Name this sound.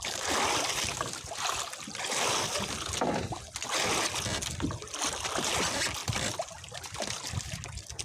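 water lapping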